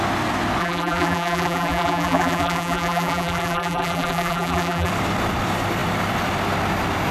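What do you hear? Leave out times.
Crawler bulldozer's diesel engine running steadily as it pushes soil.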